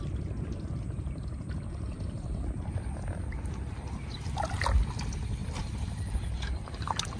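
Shallow marsh water sloshing and splashing around a wading angler, over a low wind rumble. From about four and a half seconds in come a few short, sharp splashes and crackles, the sharpest as the fishing rod is swung up for a cast near the end.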